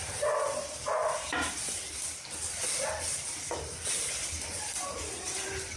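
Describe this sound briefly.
Thick onion and spice paste sizzling in oil in a non-stick kadai while a wooden spatula stirs and scrapes through it, with a few sharp knocks of the spatula against the pan.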